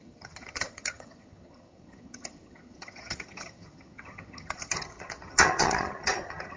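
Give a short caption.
Irregular crinkling, crunching and clicking from kittens moving about in a newspaper-lined wire cage, in bursts with short quiet gaps between.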